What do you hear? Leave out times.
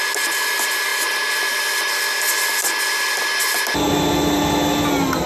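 Atten hot air rework station handpiece blowing with a steady hiss and whistle.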